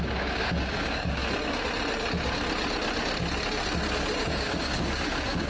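Diesel engine of a Mercedes-Benz Vario fire truck running steadily as the truck drives past close by.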